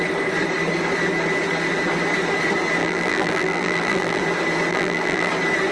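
Mito MX100 electric stand mixer running steadily, its motor giving a constant whine with a high tone. It is mixing bread dough in the early stage, with the flour still dry and crumbly.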